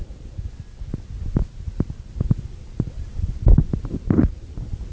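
Low rumble and dull thumps from a hand-held phone being carried at a walk: handling noise and footsteps jolting the microphone about every half second, with a louder cluster of knocks a little before the end.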